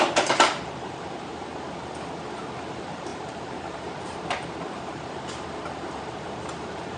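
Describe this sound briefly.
Large drum fan running steadily, with scattered sharp metal clinks of hand tools and bolts on the Camaro's V8 as the valve covers are taken off.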